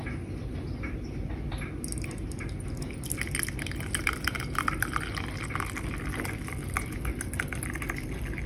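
Tea pouring from a stainless-steel teapot into a porcelain cup, a steady splashing trickle that starts about two seconds in as the cup fills.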